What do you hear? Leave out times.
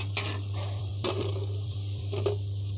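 Hot oil sizzling in a kadhai while a metal slotted spoon scrapes and clicks against the pan several times, lifting fried pakodis out of the oil.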